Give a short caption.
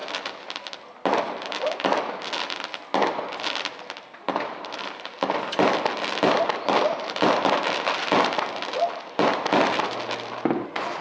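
Fireworks going off.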